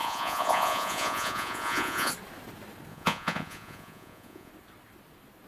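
Liquid poured in a stream from a plastic blender jug into a glass, splashing for about two and a half seconds and stopping sharply; about a second later come two short knocks in quick succession.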